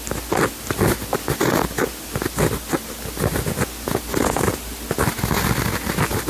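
A fine-tipped white-ink pen scratching across paper in short, irregular strokes, several a second, as Japanese characters are written by hand.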